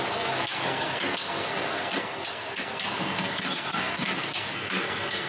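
Old milling machine running with a steady hum while its rotating cutter head machines the point of a hydraulic-breaker chisel. Sharp metallic clicks and knocks come at an uneven pace, about two or three a second.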